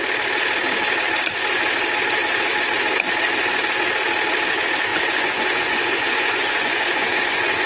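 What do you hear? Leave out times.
Sonalika DI-50 RX tractor's diesel engine running steadily.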